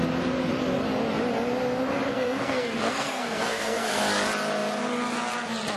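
Drag racing cars' engines running at high revs as they launch and accelerate down the strip, with a burst of tyre squeal.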